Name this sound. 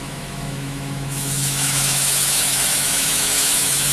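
sizzling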